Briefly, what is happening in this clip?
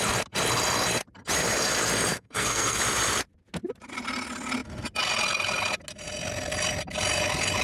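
Hand file rasping back and forth in the bolt holes of a steel gearbox mount bracket, elongating the holes.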